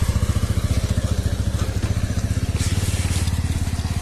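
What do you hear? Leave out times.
Bajaj Pulsar 150's single-cylinder four-stroke engine running steadily at low revs as the motorcycle is ridden slowly uphill, its exhaust pulses closely spaced.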